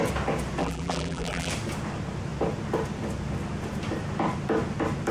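About a dozen short knocks and clicks at irregular spacing over a steady low hum. They come in two clusters with a lull between.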